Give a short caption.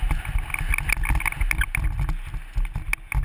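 Mountain bike descending a dirt and gravel trail.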